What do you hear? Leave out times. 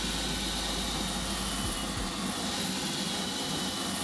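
Milwaukee M18 cordless drill spinning a wire wheel against a rusted steel floor pan: a steady scrubbing whir with a thin high whine, stripping rust off the metal.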